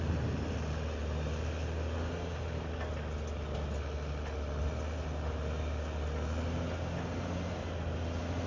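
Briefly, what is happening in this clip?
Caterpillar D6R2 crawler bulldozer's diesel engine running steadily as it pushes dirt.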